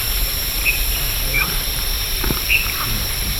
Frogs chirping, Firefly habitat area
Puli Township, 華龍巷164號